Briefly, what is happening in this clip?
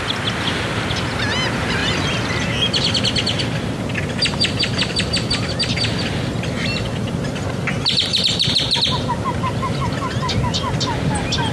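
Mixed calls of a flock of marsh birds.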